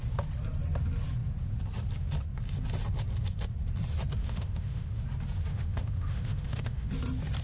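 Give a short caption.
A steady low rumble under crinkling, crackling and tearing of clear plastic wrap and packing tape as a parcel is opened by hand.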